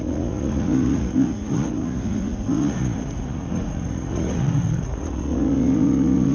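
Dirt bike engine under way on a dirt trail, its note rising and falling as the throttle is opened and eased off, then holding steadier for a couple of seconds near the end.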